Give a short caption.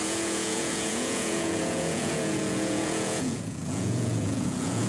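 Engines of lifted mud trucks revving hard in a deep mud pit, rising and falling in pitch again and again as more than one engine is run up at once. Spinning tyres throw mud and water, a constant splashing hiss under the engines.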